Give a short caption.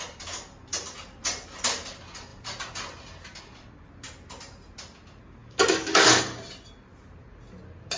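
Metal pots and kitchen utensils being handled at a stove, clattering and clinking.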